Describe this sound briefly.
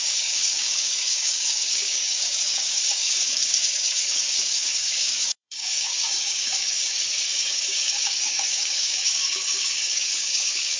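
Bathroom tap running steadily into the sink.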